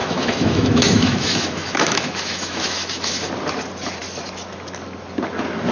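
Handling sounds at a repair bench: a couple of sharp clicks and knocks with rustling, then lighter crackling of plastic protective film being peeled off an iPhone 11's new screen.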